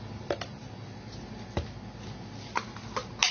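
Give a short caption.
Thin plastic food containers being handled, a lid pulled off, with irregular sharp crackles and clicks of the plastic.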